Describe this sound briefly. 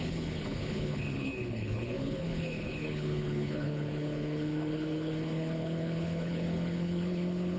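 TVR Vixen race car's engine, heard from inside the cockpit, running hard under full throttle.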